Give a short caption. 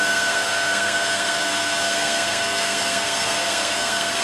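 Geothermal power plant machinery humming steadily.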